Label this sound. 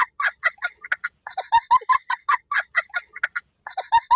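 sound effect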